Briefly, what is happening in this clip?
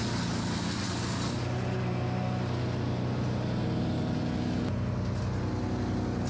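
Tracked wood chipper running with a steady engine drone while branches are fed into it and chipped.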